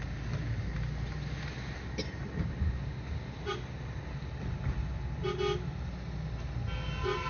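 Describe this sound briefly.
Vehicle driving down a winding mountain road, a steady rumble of engine, tyres and wind, with short horn toots sounding several times.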